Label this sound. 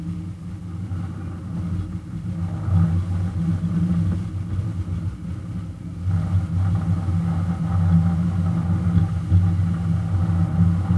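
locomotive engine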